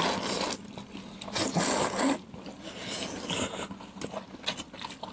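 Several people slurping noodles and chewing, in a few short hissy bursts, the loudest at the start and about one and a half seconds in, with fainter smacks and clicks after.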